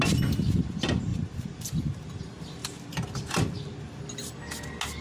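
Scattered metal clinks and knocks, about four separate strikes, as the brake backing plate is worked loose and lifted off the truck's front steering knuckle.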